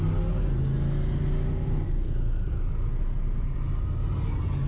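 Chevy C10 pickup's engine revving under load, heard from inside the cab; the engine note rises and falls.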